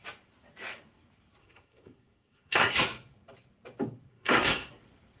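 Two loud, sharp bangs about two seconds apart, each trailing off over half a second, with lighter knocks and clicks before and between them: wooden beehive box parts being worked in a bench jig.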